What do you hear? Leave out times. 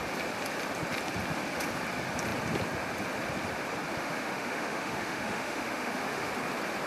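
Shallow, clear river running over a stony bed: a steady rushing of current.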